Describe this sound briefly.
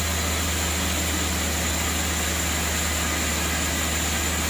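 Large truck's engine running with a steady low drone as it drives through floodwater, with the rush and splash of water thrown up by its tyres.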